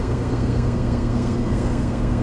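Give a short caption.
Steady drone of commercial kitchen equipment, with a low hum that swells and fades now and then.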